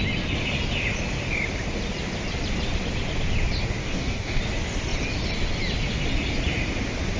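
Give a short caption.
Osprey calling: bouts of short, high, chirping calls repeated all through, over a steady low background hum.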